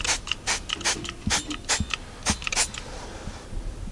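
Hand trigger spray bottle squirting soapy water onto a propane tank's valve and regulator fitting to check for gas leaks: a quick series of about eight short squirts that stops about three seconds in.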